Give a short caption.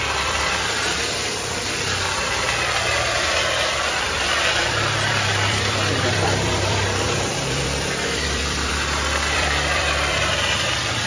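Water from a hose being flushed through a Peugeot 307 radiator, gushing out of the core and splashing over a tiled floor, with a low mechanical hum that comes and goes underneath. The radiator is heavily clogged with dirt, so the water pushes through it only slowly.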